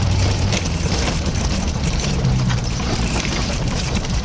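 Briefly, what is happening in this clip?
A vehicle driving slowly on a gravel road: the engine runs steadily at low revs.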